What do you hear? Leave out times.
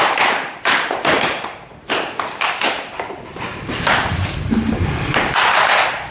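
Laminate floor planks being knocked into place with a hammer to close their click joints: a long string of irregular sharp knocks and taps.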